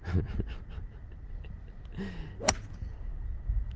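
Golf club striking the ball on a tee shot: one sharp, very brief crack about two and a half seconds in, the loudest sound, after a short laugh near the start.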